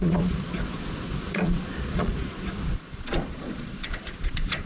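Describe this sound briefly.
Rubber hydraulic hoses being pulled and fitted on a bulldozer: hoses rubbing and knocking against the steel frame and brackets, with scattered clicks and taps of metal fittings and tools.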